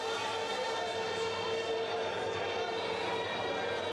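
A loud, steady drone of several held tones, with crowd chatter underneath.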